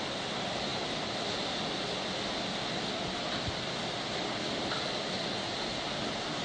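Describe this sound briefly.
Bottled-water production line machinery running: the rotary filling machinery makes a loud, steady mechanical whir and hiss with no distinct beats.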